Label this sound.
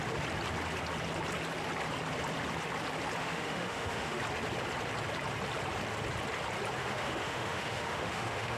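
stream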